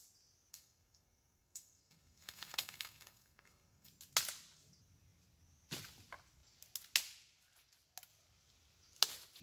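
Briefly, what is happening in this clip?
Dead fallen branches breaking by hand and underfoot: a series of sharp, irregular wood cracks and snaps.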